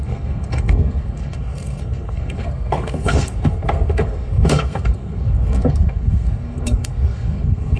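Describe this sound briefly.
Scattered clicks, taps and small knocks of a lithium iron phosphate (LFP) battery pack being handled and taken apart by hand as its BMS circuit board is lifted off the cells, over a low rumble.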